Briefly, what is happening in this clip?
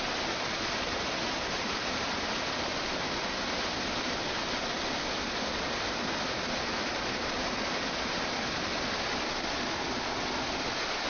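Waterfall.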